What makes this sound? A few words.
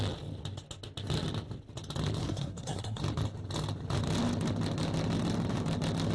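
car engine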